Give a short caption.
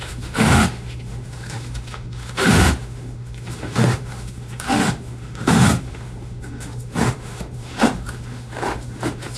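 Self-adherent elastic compression bandage being pulled off its roll and wound around a leg, each pull peeling the sticky layers apart with a short crackling tear.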